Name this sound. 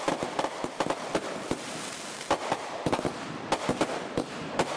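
fireworks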